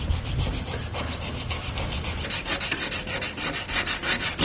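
Body filler on a car's scuttle panel being rubbed down by hand with folded sandpaper: quick, even back-and-forth scraping strokes, about eight a second.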